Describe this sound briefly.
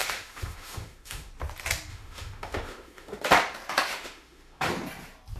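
Handling noise from a cardboard trading-card box being opened and its foil-wrapped packs slid out and handled: irregular rustling, scraping and crinkling of cardboard and foil.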